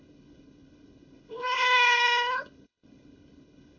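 A single drawn-out animal cry, held at one steady pitch for about a second, starting about one and a half seconds in.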